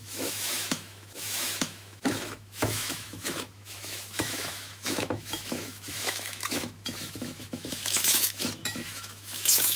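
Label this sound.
slime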